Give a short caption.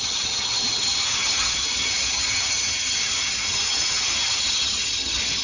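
Passenger train coaches rolling past on curved track, with steel wheels squealing in several held high tones over the rolling noise.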